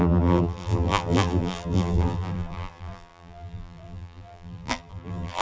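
Airsoft guns firing during a close-quarters game: a few sharp cracks, one shortly after the start, two close together about a second in, and a quick cluster of three near the end, with wind rumbling on the microphone at first.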